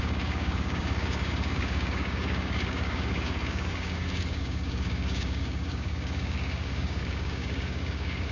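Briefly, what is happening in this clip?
Engine of the mastic machine rig running steadily at low speed with a constant low hum, as the trailer is pulled slowly along.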